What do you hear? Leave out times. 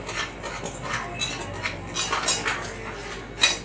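Wire whisk stirring a dry mix of gram flour, rice flour and spices in a stainless steel bowl: irregular scraping strokes, with the wires brushing the flour and tapping the bowl's metal side.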